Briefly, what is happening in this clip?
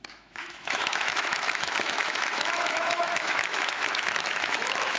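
Concert audience applauding: after a short hush as the last note dies away, a couple of early claps come in.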